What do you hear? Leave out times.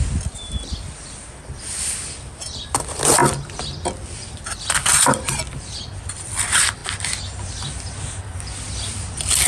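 Chef's knife chopping bell peppers on a thick wooden cutting board: irregular knocks of the blade striking the board, a few of them sharper and louder.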